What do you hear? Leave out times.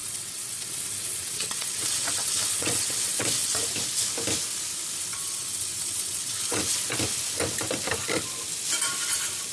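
Food frying in a pan with a steady sizzle, stirred with a utensil that clicks and knocks against the pan at irregular moments.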